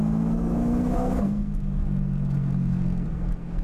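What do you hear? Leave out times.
A supercharged E92 BMW M3's V8 engine heard from inside the cabin while driving through curves, over a low road rumble.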